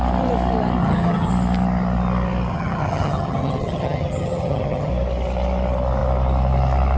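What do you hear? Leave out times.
Steady low drone of a moving vehicle's engine and road noise.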